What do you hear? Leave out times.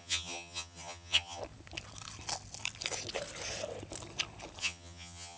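A person chewing and biting into a crisp raw green vegetable, with many small, irregular crunches.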